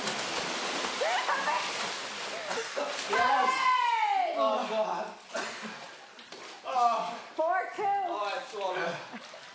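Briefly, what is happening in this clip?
Water splashing and churning as two swimmers thrash through a small pool.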